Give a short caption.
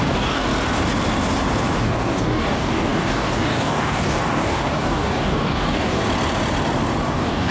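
Steady road traffic noise with a few faint knocks.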